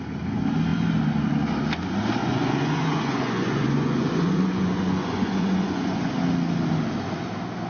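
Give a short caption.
Off-road SUV engine revving under load as it drives through a muddy creek.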